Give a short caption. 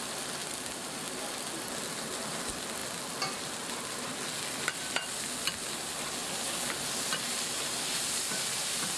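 Beef burger patties and an egg in a ring mould sizzling on a hot flat-top griddle: a steady frying hiss with a few short clicks scattered through it.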